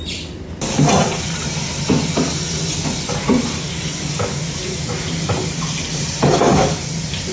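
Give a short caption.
Metal fork clinking and scraping on a ceramic plate, a handful of separate clinks spread out over a steady low hiss and hum.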